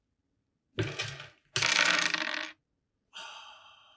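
Two breathy bursts, a short sharp breath and then a longer, louder exhale, are followed about three seconds in by a small metallic chime that rings and slowly fades.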